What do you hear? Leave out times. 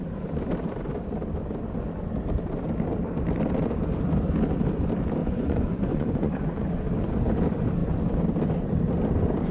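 Gravity luge cart rolling fast downhill on a concrete track: a steady rumble of the wheels on the track surface, with wind buffeting the microphone.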